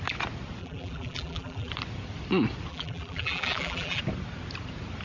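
A man chewing a mouthful of mac and cheese, with faint mouth clicks and smacks, and a short falling 'mm' of approval about halfway through, over a low steady background rumble.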